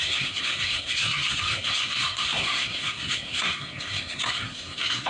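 Fresh ginger root being grated on a metal hand grater over a steel pot: a run of quick rasping strokes that thin out and stop shortly before the end.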